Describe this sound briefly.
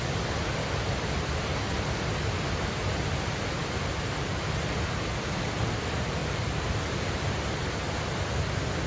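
Cheonjiyeon Waterfall's falling water: a steady, even rush of water plunging into its pool, unchanging throughout.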